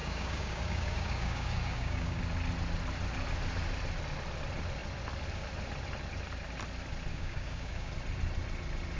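Van engine running steadily as it drives over a dirt track: a continuous low engine rumble with tyre and road noise.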